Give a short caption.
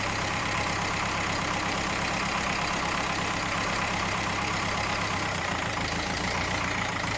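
Ferguson TEF-20 tractor's four-cylinder diesel engine running just after starting on a freshly bled fuel system.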